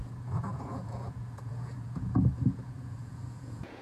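Cloth rustling and boots scuffing as a pair of boots is pulled on, with two short thumps a little past halfway, over the steady low hum of a space heater.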